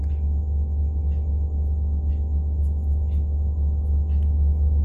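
Steady low hum with a few faint clicks on top. It starts after a brief dropout near the start.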